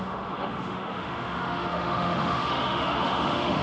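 Union Pacific diesel-electric locomotives running as they lead a train of tank cars, a steady engine drone that grows louder about two and a half seconds in.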